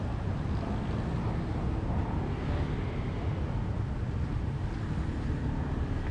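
Steady low rumble of passing street traffic, mixed with wind buffeting the microphone.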